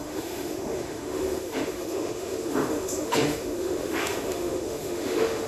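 Wooden spatula stirring a thin, watery masala gravy in a kadai: faint scraping and sloshing strokes, several in a row.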